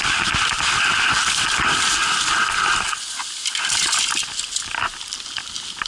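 Footsteps crunching through snow, with the jacket and backpack straps rubbing and rustling close to the microphone. It is loudest in the first three seconds, then quieter.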